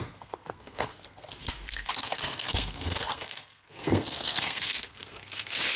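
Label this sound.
packaging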